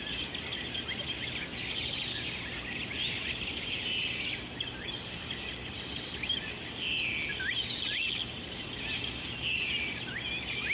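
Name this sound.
birds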